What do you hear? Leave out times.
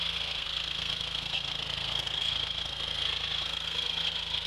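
Ford 2000 tractor's three-cylinder engine being started.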